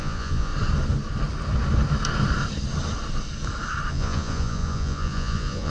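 Wind buffeting the camera's microphone: a steady, rough rumble with a hiss that rises and falls.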